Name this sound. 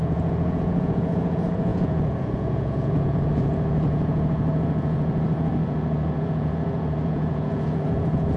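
bus engine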